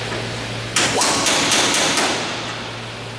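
A quick run of about six sharp metallic knocks, a little over half a second in, as the damaged aluminium skin panel of a Lancaster bomber's rear fuselage is worked loose by hand and tool.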